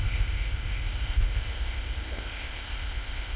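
Steady low rumble of background room noise, with one brief soft thump about a second in.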